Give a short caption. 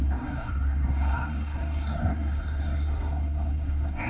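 Bantam roosters crowing.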